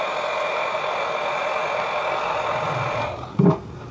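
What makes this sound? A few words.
heat gun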